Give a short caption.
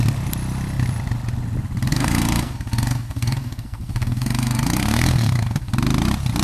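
Four-wheeler ATV engine revving hard again and again, its pitch rising and falling as the quad spins and slides in the snow.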